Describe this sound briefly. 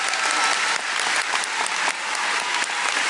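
A large crowd applauding and cheering, with many hands clapping at once.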